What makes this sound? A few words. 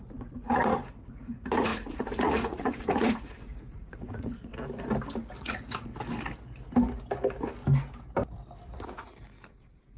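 pouring water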